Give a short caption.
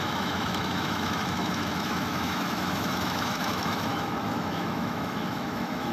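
Engine of a small rice combine harvester running steadily as the machine cuts through standing rice, getting louder as it comes closer.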